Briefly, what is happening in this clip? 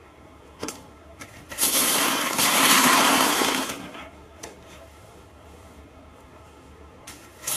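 Domestic sewing machine stitching through cotton fabric, sewing a neck facing onto a suit.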